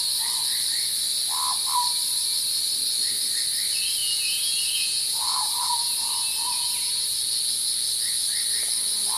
Hualong Ln., Yuchi Township南投縣 - Bird calls and Cicadas cry
Bird calls and Cicadas cry, Frog sounds
Zoom H2n MS+XY
Nantou County, Yuchi Township, 華龍巷43號